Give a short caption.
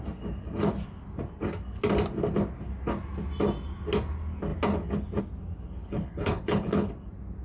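Adjustable wrench clinking against the brass flare nuts of a split AC outdoor unit's service valves as the pipe connections are tightened.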